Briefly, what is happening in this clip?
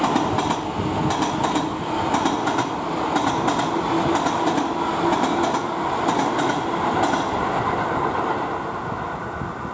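An electric train passing close by, its wheels clattering over rail joints in a run of sharp clicks.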